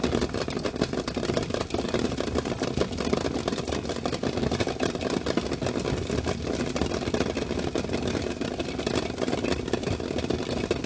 Sound effects > Objects / House appliances
Eggs are boiling in the pot and bouncing around.
The eggs are boiled in a pot. Recorded using a RODE NTG3 microphone and a ZOOM F3 recorder.